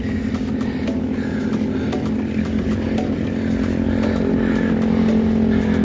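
A small engine running at a steady pitch and growing gradually louder, with scattered light clicks and rattles over it.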